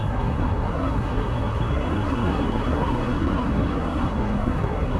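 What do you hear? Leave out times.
Honda CB Shine 125's single-cylinder engine running at road speed under heavy wind rush.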